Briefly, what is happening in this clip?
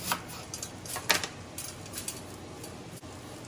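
Kitchen knife cutting a fresh ginger root on a plastic cutting board.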